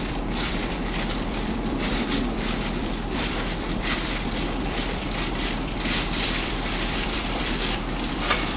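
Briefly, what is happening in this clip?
Soft, irregular rustling and crackling of hands pressing seasoned rice into fried tofu pouches, over a steady faint hiss and low hum.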